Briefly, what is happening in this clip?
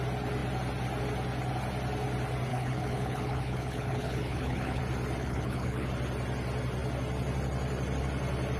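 Heavy diesel engine running steadily under load as a loaded cattle truck is dragged slowly through deep mud.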